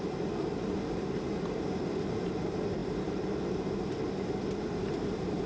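Cabin noise of a Boeing 737-300 on the ground, heard from a seat over the wing: its CFM56 engines run at a steady pitch and level, not spooling up, under a constant rumble as the airliner rolls along the pavement.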